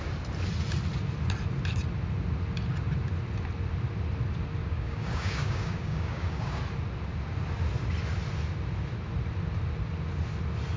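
Wind rumbling steadily on the microphone, with a few light clicks about half a second in and again near the middle.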